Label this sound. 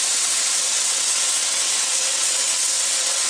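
spray gun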